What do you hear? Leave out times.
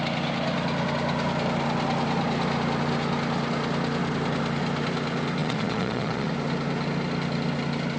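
Toro ProCore 648 walk-behind core aerator running steadily, its engine driving the hollow tines that punch cores out of the putting green.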